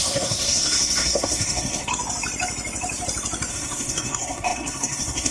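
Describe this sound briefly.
Sawmill circular saw blade ripping through a teak log.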